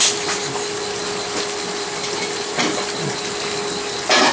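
Liquid in a frying pan simmering on an induction cooktop: a steady hiss over a steady hum, with a few short louder spurts of hiss, the loudest near the end.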